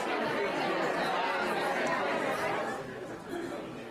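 Crowd chatter: many people talking at once in small groups in a large hall, the babble dying down steadily over the few seconds as the conversations wind up.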